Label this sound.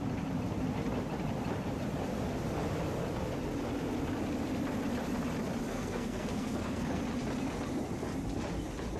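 steam locomotive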